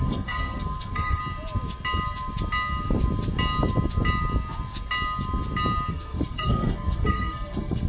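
A train's bell ringing steadily about twice a second over the low rumble of the train.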